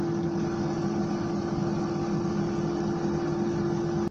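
Grand Family air fryer running on its cooking cycle: the fan gives a steady whir with one clear humming tone over the rush of air, cutting off abruptly about four seconds in.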